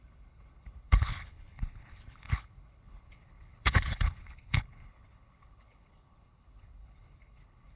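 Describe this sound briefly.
Small sailing trimaran under way: steady wind and water rushing.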